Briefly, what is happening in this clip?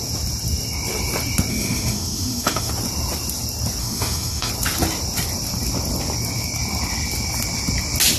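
Wood fire crackling, with scattered small clicks and three sharp, loud pops late on, the last two close together, over a steady high hum of insects.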